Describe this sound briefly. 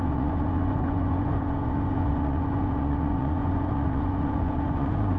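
Kawasaki Z H2's supercharged inline-four engine running steadily under light throttle while riding, its pitch rising and dipping only gently.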